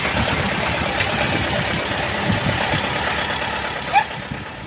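Small truck's engine running as it drives, heard from inside the cab, with a constant low rumble and body rattle; the sound eases off near the end.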